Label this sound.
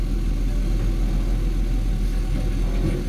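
garbage truck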